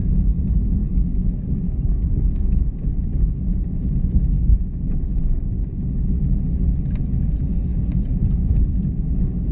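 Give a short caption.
Car driving on the road, its engine and tyres making a steady low rumble.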